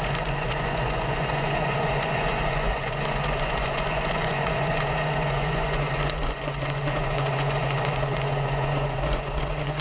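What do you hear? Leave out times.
Racing kart's engine heard on board at speed.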